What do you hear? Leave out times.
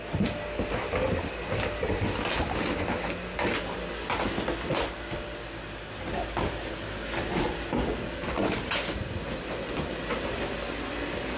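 Gordon Setter tearing and chewing apart a cardboard box: irregular sharp rips, cracks and crunches of cardboard, some of them loud.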